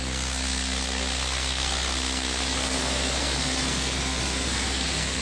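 Large 80 cm industrial standing fan with a Hawin motor running steadily on its middle (second) speed: a loud, even rush of air blowing across the microphone with a steady low hum beneath.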